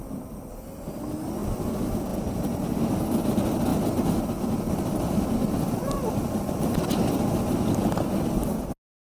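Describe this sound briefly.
Motorcycle engine running under wind noise on a bike-mounted camera.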